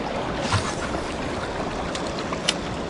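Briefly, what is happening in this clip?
River water rushing and lapping around a kayak drifting through a riffle, a steady wash with a few faint clicks.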